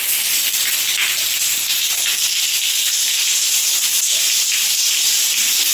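Heavy rain falling on a tiled patio, a steady dense hiss of drops.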